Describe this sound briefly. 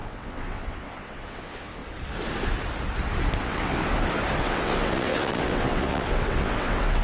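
Small sea waves breaking and washing up a sand-and-shingle shore, with wind buffeting the microphone.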